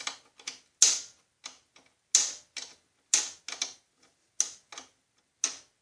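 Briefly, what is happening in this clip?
A small steel wrench clicking against a nut in short, uneven strokes.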